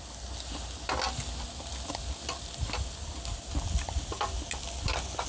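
Pieces of fish sizzling on a round tabletop grill pan, with a few sharp clicks of tongs against the pan as they are turned.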